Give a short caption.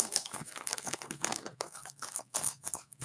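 Clear plastic packaging crinkling and rustling as it is pulled open by hand, an irregular run of sharp crackles.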